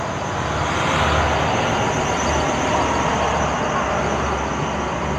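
Steady rumble and noise of road traffic, swelling louder about a second in.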